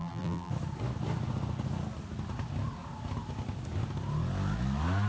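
Two-stroke TRS 300 trial motorcycle engine running at low revs with small throttle blips, then revved up and back down in one louder burst near the end.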